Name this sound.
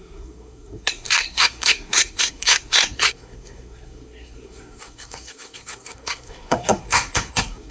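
kitchen utensils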